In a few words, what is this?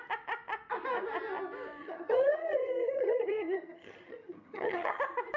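laughter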